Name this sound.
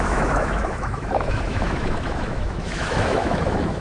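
underwater water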